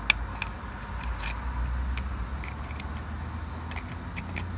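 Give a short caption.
Light, scattered clicks and ticks from a seat belt retractor and its plastic cover being turned and fitted in the hand.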